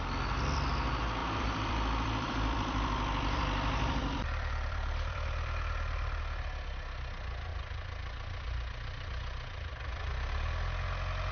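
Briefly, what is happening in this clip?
Diesel engines of Case International tractors running under changing load as they buckrake cut grass on a silage clamp.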